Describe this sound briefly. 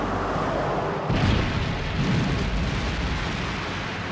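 An explosion effect.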